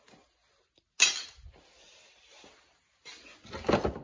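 Metal transfer-case chain clinking and rattling as it is handled, in two short bursts about a second in and near the end.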